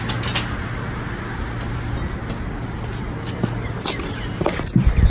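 Outdoor ambience with a steady low hum and a few faint clicks. Near the end come a couple of sharp knocks and a loud rustle of clothing rubbing against the phone's microphone as it is moved.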